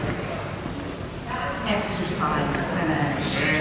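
Indistinct talking, quiet and unclear, starting about one and a half seconds in, over low room noise.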